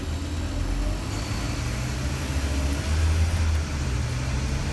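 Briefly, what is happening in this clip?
Scania DC9 nine-litre five-cylinder diesel of a double-decker bus, heard from the upper deck while under way. The engine note rises and falls as the bus accelerates and the ZF automatic gearbox changes gear.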